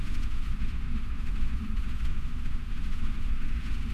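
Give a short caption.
Steady low wind noise on the camera microphone, mixed with bicycle riding noise on city streets, with scattered faint ticks and clicks.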